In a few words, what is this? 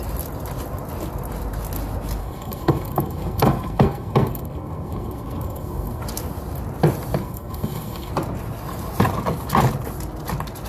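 brush pole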